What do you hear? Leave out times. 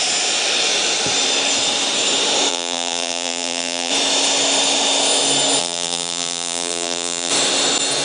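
Angle grinder with a diamond-rimmed disc dry-cutting a solid stone composite shower base, running steadily with a high whine.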